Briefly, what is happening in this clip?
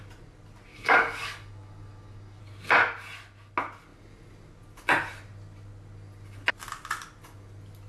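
Chef's knife slicing bell peppers on a wooden cutting board.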